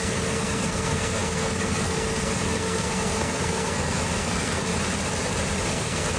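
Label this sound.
combine harvester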